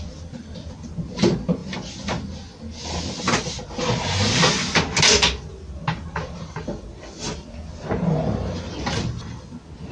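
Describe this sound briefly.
A drawer being set onto extended under-mount soft-close metal runners and slid in: runners sliding and rattling with a string of clicks and knocks.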